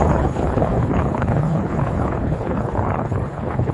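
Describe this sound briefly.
Urban street traffic noise with wind buffeting the microphone.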